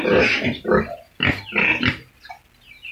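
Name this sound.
pig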